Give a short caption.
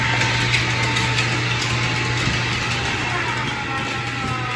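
HO scale model diesel locomotive running on its track, pulling freight cars: its small electric motor whirs with light clicking from the wheels on the rails.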